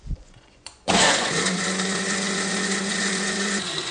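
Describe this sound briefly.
A few clicks as the blender jar is fitted onto its base.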